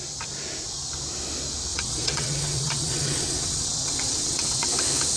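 Scattered light metallic clicks of a spark plug being turned by hand in the cylinder head of a 1963 Evinrude 18 hp Fastwin outboard. The plug will not seat because the threads of the plug hole are stripped. A steady high hiss lies under the clicks.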